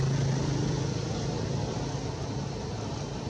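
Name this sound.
vehicle engine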